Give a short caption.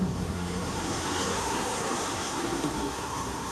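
Class 158 diesel multiple unit's underfloor diesel engines running as it pulls away from the platform.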